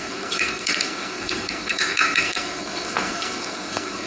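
Light, sharp clicks of a diecast model car being handled in the fingers, then a single dull knock as the model is set down on the table.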